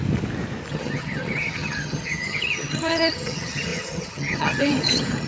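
Birds singing in short chirping and whistled phrases, one a brief steady pitched call midway through, over the irregular crunch of footsteps on a gravel path.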